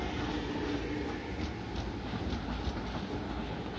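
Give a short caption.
Electric commuter trains on the rails: a steady rumble of wheels on track as a train runs off.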